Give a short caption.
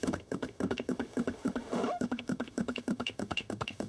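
Scratch-built flame licker (vacuum) engine running, its piston and valve giving a rapid, even clacking on every stroke as it sucks in the flame.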